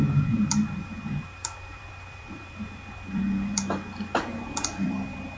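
Computer mouse clicks, about six spaced out singly, as colour sliders and buttons are clicked, over a faint steady electrical hum.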